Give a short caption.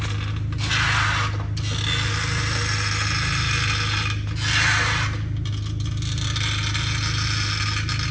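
Hydraulic floor jack being pumped by its handle, its mechanism scraping and clicking as it pulls the anchor chain tight.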